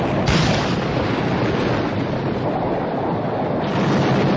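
Battle-scene gunfire: a single sharp shot about half a second in, over a steady, noisy din of battle.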